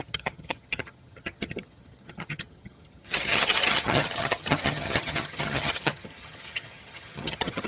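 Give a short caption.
Cooking in a non-stick frying pan: a few sharp utensil clicks and knocks.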